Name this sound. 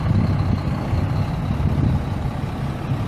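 truck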